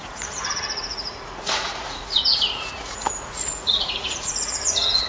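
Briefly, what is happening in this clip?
Songbirds singing nearby: several short, high trills and quick down-slurred phrases.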